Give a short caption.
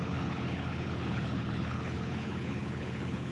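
Sonalika DI-50 RX tractor's diesel engine running steadily, heard from the driver's seat as the tractor drives through a wet, muddy field.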